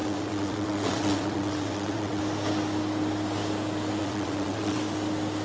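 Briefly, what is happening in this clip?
Steady drone of the boat's own engine, one even hum, under a constant rush of wind and water passing the hull.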